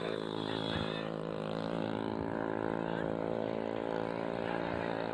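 A motor vehicle engine running steadily at one unchanging pitch.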